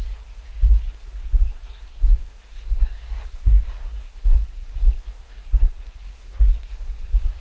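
Footsteps of the person carrying the GoPro, heard as low thuds jarring the camera at an even walking pace, about three every two seconds.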